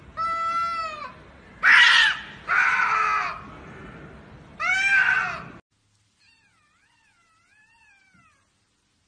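Two domestic cats yowling at each other in a standoff: several loud, long drawn-out yowls, the one about one and a half seconds in rougher and noisier. The sound cuts off suddenly about five and a half seconds in, followed by a faint, high, wavering mew.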